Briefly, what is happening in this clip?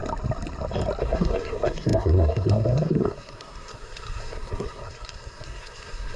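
Water sloshing and bubbling around an underwater camera.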